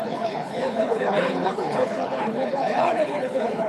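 Several men talking over one another in an indistinct babble of voices.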